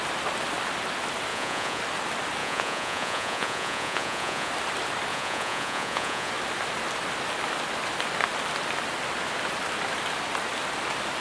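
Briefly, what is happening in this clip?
Steady rain falling, an even hiss, with scattered louder single drops hitting close by.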